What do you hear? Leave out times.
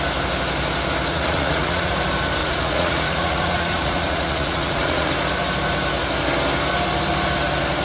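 Steady engine-like hum of running machinery.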